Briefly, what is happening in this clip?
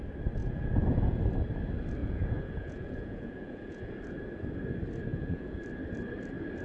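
F-2 fighter's General Electric F110 turbofan running at taxi power: a steady high whine over a rumble.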